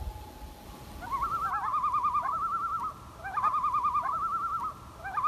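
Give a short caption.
Common loon calling.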